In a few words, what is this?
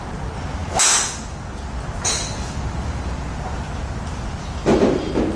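golf club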